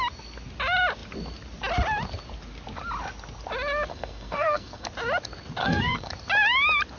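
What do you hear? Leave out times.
Newborn puppies squeaking.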